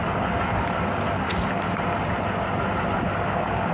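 Silicone spatula stirring fruit custard in a glass dish, with a few light clicks and one sharper knock against the glass near the end, over a steady background noise.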